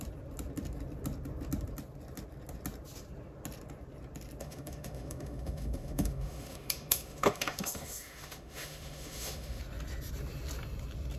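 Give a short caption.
Irregular light clicks and taps with faint paper and plastic rustling from handling and labelling cash envelopes in a budget binder.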